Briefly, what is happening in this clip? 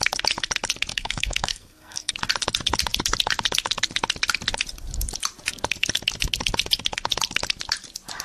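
Close-miked ASMR trigger sounds.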